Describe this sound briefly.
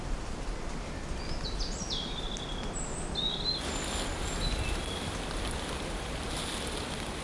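Outdoor countryside ambience.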